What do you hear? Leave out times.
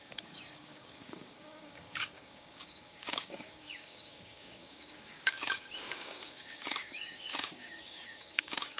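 Steady high-pitched drone of insects, with scattered faint clicks and chirps.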